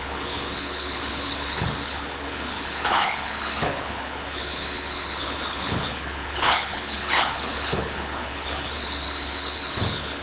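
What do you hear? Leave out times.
NASA Valkyrie humanoid robot's electric joint motors whining in short spells as it moves, with occasional knocks, over a steady machine hum.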